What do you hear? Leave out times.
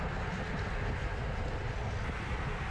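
Steady wind rush over the microphone with tyre and road hum from a road bike riding in a bunch at about 42 km/h.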